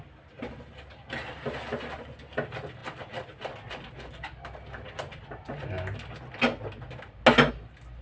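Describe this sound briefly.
A spatula stirring and scraping a thick cheese sauce in a nonstick frying pan: a run of soft clicks and scrapes.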